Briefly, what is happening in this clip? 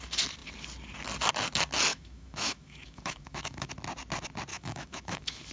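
180-grit hand nail file scraping back and forth over a sculpted acrylic-gel nail tip, in a run of short, uneven strokes as the surface is smoothed.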